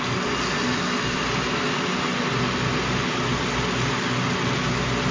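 A steady, even hiss with a low hum beneath it.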